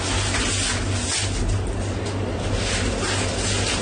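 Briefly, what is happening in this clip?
Boning knife trimming membrane and fat from a hanger steak on a plastic cutting board: irregular short rasping and slicing strokes as the meat is cut and pulled, over a steady low hum.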